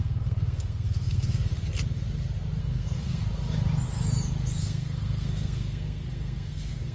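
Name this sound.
engine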